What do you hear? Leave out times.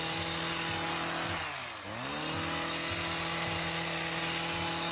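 Two-stroke petrol hedge trimmer running at high revs as it cuts lavender stalks.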